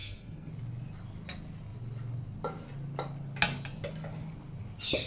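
Scattered light clicks and taps of a small measuring bowl (katori) scooping gram flour and knocking against the mixing bowl, over a low steady hum.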